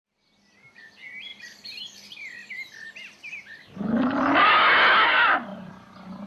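Birds chirping, starting about half a second in, as a jungle-like backdrop. About three and a half seconds in comes a loud, rough elephant trumpet lasting about a second and a half.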